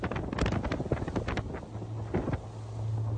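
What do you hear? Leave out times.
Heavy wind buffeting the microphone of a boat running at speed.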